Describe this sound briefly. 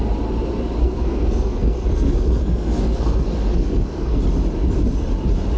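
Hong Kong double-decker electric tram running along street track, heard from inside: a steady rumble of wheels and running gear with clicks over the rail joints.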